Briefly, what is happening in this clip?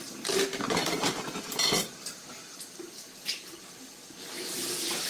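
Tongs and containers clattering in a kitchen sink, a few sharp knocks.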